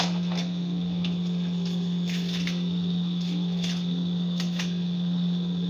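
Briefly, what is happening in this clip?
Scattered light clicks and scrapes of a kitchen knife cutting the skin off green bananas over a bowl.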